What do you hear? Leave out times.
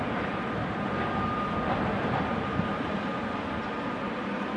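Tram running along street track toward the listener: a steady rumble of wheels on rail.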